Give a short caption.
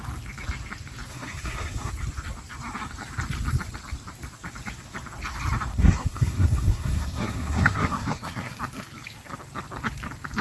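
A flock of domestic ducks calling and feeding in shallow muddy water, many short quacks and dabbling sounds overlapping.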